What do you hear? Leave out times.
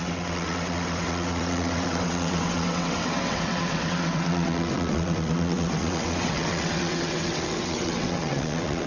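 Diesel engines of a Networker Turbo diesel multiple unit running as it approaches and passes, growing louder.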